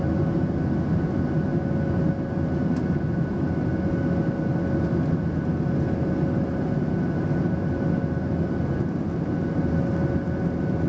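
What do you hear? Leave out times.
Steady cabin drone of a Boeing 737-800 in the climb, heard from a seat over the wing: the CFM56 engines and the rushing air outside.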